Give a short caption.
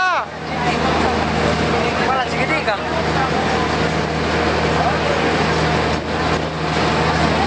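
A passenger boat's engines run steadily at speed, with a strong wind rush over the open deck and the microphone. Passengers' voices sound over it.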